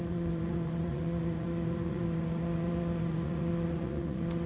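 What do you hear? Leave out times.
Steady machine hum with several fixed tones over a low rumble, the constant drone of commercial kitchen equipment; a faint tick or two on top.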